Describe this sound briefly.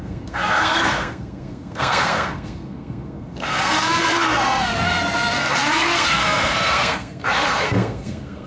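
Small electric drive motor and gearbox of a Huina RC dump truck whining in about six bursts of throttle, the pitch rising and falling as the truck speeds up and slows.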